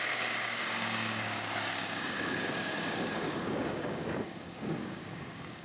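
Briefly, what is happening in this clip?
Piston engine and propeller of a single-engine light aircraft at full power on its takeoff run.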